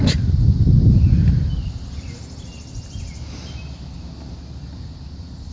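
A hand-thrown snap pop cracks once on the concrete about a third of a second in, a single sharp snap. A low rumble runs under it for the first couple of seconds.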